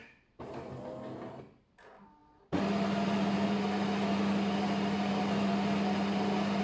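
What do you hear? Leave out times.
Jura E6 automatic espresso machine working through its double-espresso cycle.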